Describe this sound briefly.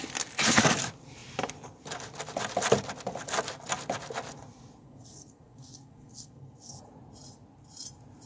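Handling noises from plastic tubs and a tray: scattered clicks.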